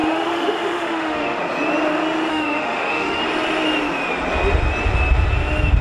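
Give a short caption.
Scale RC trucks' electric drive motors and gearboxes whining, the pitch wavering up and down with the throttle.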